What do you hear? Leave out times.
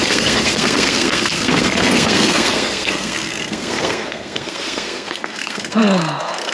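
Mountain bike moving over rough woodland trail.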